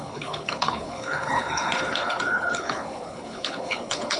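A few scattered computer keyboard key presses, quick clicks that cluster near the end. Behind them, from about a second in, there is a faint long tonal call lasting nearly two seconds.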